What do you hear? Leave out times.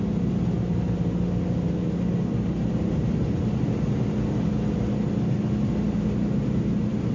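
Kidder 886 Centraflex central-impression flexographic printing press running at speed, printed plastic film travelling over its rollers: a loud, steady machine drone with a constant low hum.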